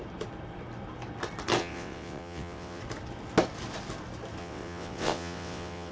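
A cardboard trading-card box being handled and turned by gloved hands: scattered taps and knocks, the sharpest about halfway through, over a steady low hum.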